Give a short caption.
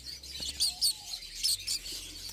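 African lovebirds chirping and chattering.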